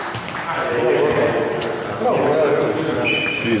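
Men's voices talking in a large gym hall, with a few light clicks and a brief high squeak near the end.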